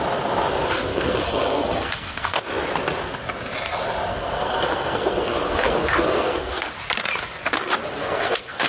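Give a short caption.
Skateboard wheels rolling on smooth pavement, broken by a series of sharp wooden clacks from tail pops and board landings.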